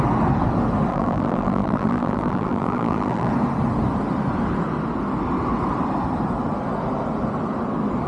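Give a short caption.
A motor vehicle's engine running close by.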